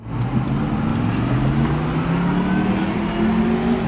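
Car engine accelerating, heard from inside the cabin, its pitch rising steadily for several seconds.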